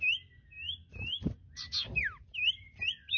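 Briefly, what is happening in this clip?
Ioras (cipoh/sirtu) calling.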